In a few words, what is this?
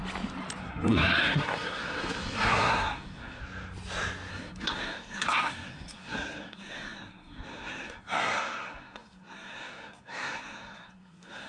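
breathing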